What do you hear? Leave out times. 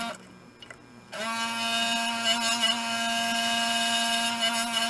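Scroll saw running and cutting a thin workpiece, a steady mechanical hum with a buzzy edge.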